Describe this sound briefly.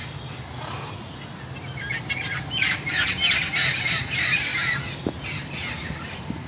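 Red-and-green macaw squawking.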